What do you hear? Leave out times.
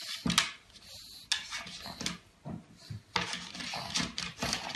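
A pug's claws scratching and tapping at a wooden tabletop as it paws at it.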